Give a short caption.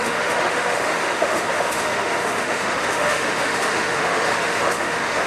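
A plastic shopping cart riding a cart escalator (Vermaport), heard from inside its basket: a loud, continuous rattling clatter with many small clicks as the cart and its wheels shake on the moving conveyor.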